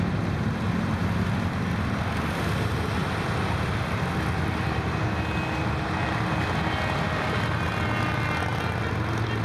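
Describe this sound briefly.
Interstate traffic passing below: motorcycles, cars and trucks, a steady rush of tyres with a low engine hum.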